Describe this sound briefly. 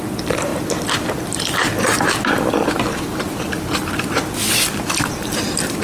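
A person eating close to the microphone: chewing and crunchy bites of noodle soup with raw greens and grilled chilies, heard as many irregular sharp clicks.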